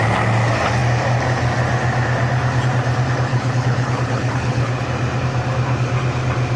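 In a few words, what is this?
diesel train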